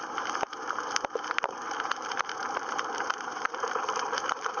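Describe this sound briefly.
Continuous dense crackle of fine underwater clicks.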